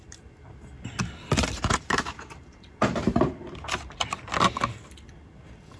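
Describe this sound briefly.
Crinkling and clicking of a Hot Wheels die-cast car's plastic blister pack and cardboard backing as the car is pulled free and the packaging is handled. It comes in short bursts with pauses between.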